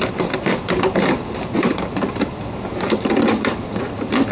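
Scissors cutting around a thin clear plastic one-gallon jug: a quick, uneven series of crisp snips as the blades close through the plastic.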